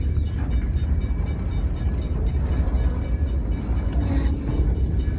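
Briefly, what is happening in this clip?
Empty covered hopper cars of a long freight train rolling past close by.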